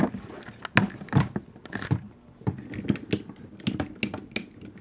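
Irregular plastic clicks and light knocks as the arm and shoulder joints of a Yamato 1/3000 SDF-1 Macross toy are rotated through their ratchet clicks by hand.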